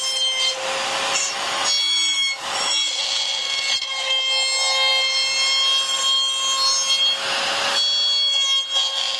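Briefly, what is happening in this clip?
DeWalt compact router running at a steady high whine while routing the fin-box slot through a surfboard's fiberglass and foam, with several louder spells of cutting noise as the bit bites in.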